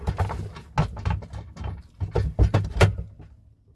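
Irregular knocks, clacks and short scrapes of a sliding mitre saw's plastic and metal head unit being handled and lined up on its steel sliding rods. The loudest knock comes about three seconds in, and then the handling stops.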